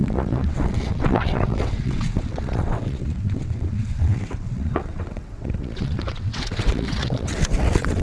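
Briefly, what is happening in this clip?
Strong wind buffeting the action camera's microphone in a heavy, gusting low rumble.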